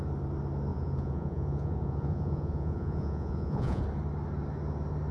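Car driving, heard from inside the cabin: a steady low hum of engine and tyre noise, with a single sharp thump about three and a half seconds in.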